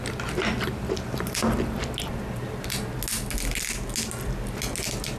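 Cooked crab shell being cracked and pulled apart by hand, an irregular string of sharp cracks and snaps.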